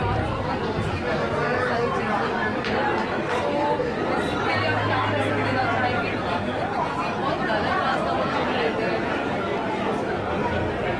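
Indistinct background chatter: several people talking at once, none of them close to the microphones.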